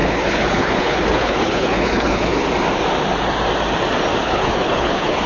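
Wind on the microphone: a steady rushing hiss with a low rumble underneath.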